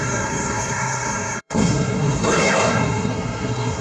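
A vehicle horn honks once, briefly, about two and a half seconds in, over steady background hiss. Shortly before it the sound drops out for an instant at an edit cut.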